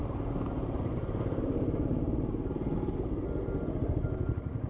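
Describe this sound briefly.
Small motorcycle engine running while riding over a dirt road, its pitch rising and falling with the throttle, with rumble from wind on the microphone.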